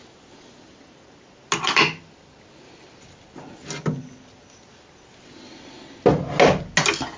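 Metal tools being handled on a metal lathe: a few separate clatters and knocks about 1.5 and 3.5 seconds in, then a busier run of clanks near the end, as the dial indicator on its stand is lifted away and hands work at the three-jaw chuck.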